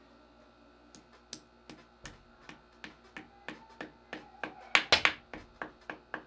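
A quick, fairly even run of light taps and knocks on a hard surface, about two to three a second, starting about a second in and loudest around five seconds in.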